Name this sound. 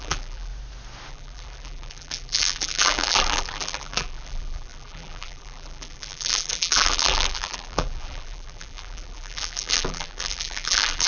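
card pack wrapper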